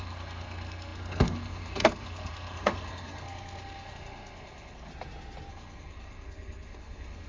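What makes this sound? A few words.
truck engine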